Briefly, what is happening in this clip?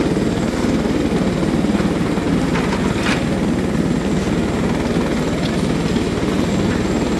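Tour helicopter in flight, a steady unchanging drone of engine and rotor noise.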